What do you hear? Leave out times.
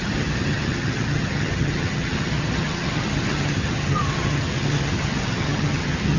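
Steady rush of whitewater: the Merced River's rapids pouring over the brink of a waterfall.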